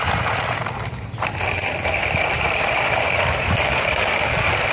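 Plastic toy dump trucks rolling over rough concrete, their wheels and loads rattling. A steady high hum joins in about one and a half seconds in.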